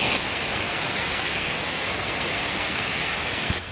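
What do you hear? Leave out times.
Shallow rocky creek rushing over small rapids.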